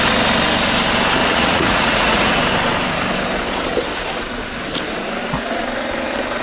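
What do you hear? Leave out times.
Mercedes-Benz Unimog U4023's four-cylinder diesel engine running as the heavy camper truck creeps down a loose gravel slope in a crawler gear.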